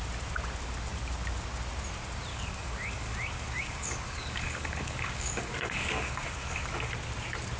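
A bird calling, a run of four or five short rising whistles about a third of the way in, over a steady low rumble. From about four and a half seconds in come scattered clicks and knocks, the loudest a sharp knock about five and a half seconds in.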